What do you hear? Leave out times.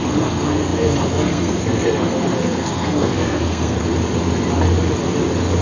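Chole (chickpeas with onions and tomatoes) sizzling on a large hot tawa, a steady hiss under background voices.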